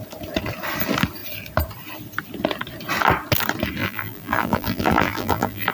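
Blocks of gym chalk crushed and crumbled by hand over loose chalk powder: irregular soft crunches and crackles, the sharpest crunch about halfway through.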